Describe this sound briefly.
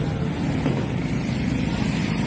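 Busy open-air market: scattered background voices over a steady low rumble and hum.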